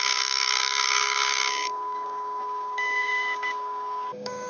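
Proxxon mini lathe spinning a rebar workpiece, a faint steady whine over hiss, which cuts off about two seconds in as the chuck stops.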